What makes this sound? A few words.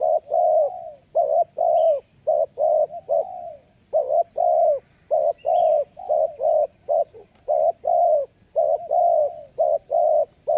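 dove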